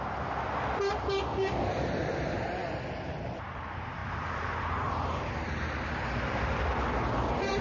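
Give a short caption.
Motorway traffic passing, with a vehicle horn sounding five short toots.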